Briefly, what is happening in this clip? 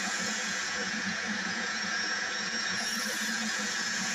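Electric drill spinning a sanding disc at a steady speed while the flat of a steel knife blade is pressed against the abrasive, a continuous whir with a hiss of sandpaper on steel. The hiss brightens and fades a couple of times as the blade's contact with the disc changes.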